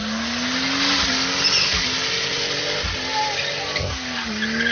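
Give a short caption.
A car doing skids: its engine revs hard.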